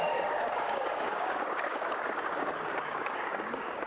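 Concert audience clapping, with a voice or two cheering near the start; the applause thins slightly toward the end.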